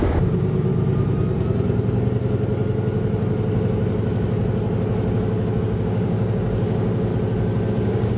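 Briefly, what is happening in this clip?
Antonov An-2's nine-cylinder ASh-62 radial engine running just after a cold start, heard from outside with a dense, rough sound.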